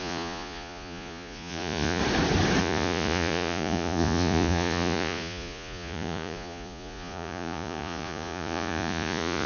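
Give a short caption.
Small ocean waves breaking and washing up a sandy beach.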